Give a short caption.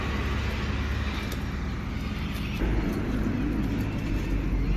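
Steady low outdoor rumble, like distant road traffic.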